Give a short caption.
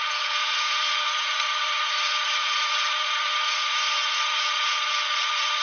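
Belt grinder running with a steel knife blade held against the abrasive belt, a steady grinding noise.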